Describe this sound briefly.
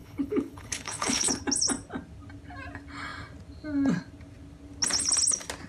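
Short bursts of high squeaky chirps come and go in clusters from the mouse chaser cat toy, over a steady low hum. Scattered rustles and knocks come from the kitten batting at the dangling toy mouse and climbing onto the books in the basket.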